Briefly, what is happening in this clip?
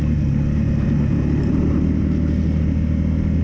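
Single-cylinder trail bike engine running under way, heard from the bike being ridden, at a steady pace.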